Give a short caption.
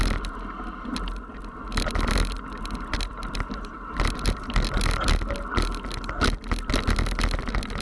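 Mountain bike descending a rough dirt trail, heard from a camera mounted on the bike: constant rattling and knocking as the bike and mount jolt over stones and roots, over tyre noise on loose dirt and a low wind rumble.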